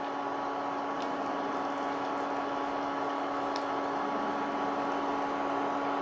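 Silicone whisk stirring a simmering, thickening cream sauce in an enamelled cast-iron pot, heard over a steady, even hum with a constant tone.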